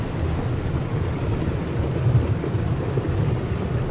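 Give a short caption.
Mountain creek rushing and splashing over rocks close to the microphone, a steady loud whitewater rush.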